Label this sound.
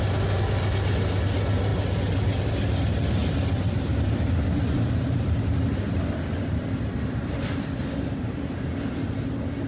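freight train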